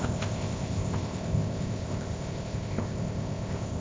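Steady low rumbling noise with a hiss, and a few faint taps of a wooden spatula stirring in a frying pan.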